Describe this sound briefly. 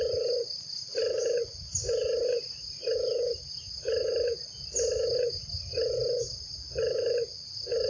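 Forest ambience.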